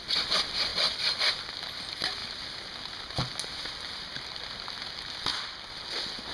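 A wooden stick beating at a smouldering stump, giving scattered sharp knocks and cracks. The loudest crack comes a little past the middle, after a quick run of smaller clatters near the start.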